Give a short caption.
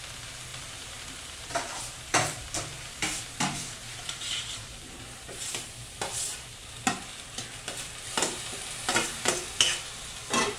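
Moringa leaves and egg frying in an aluminium kadai with a steady sizzle, while a perforated metal spoon scrapes and clinks against the pan as the food is stirred.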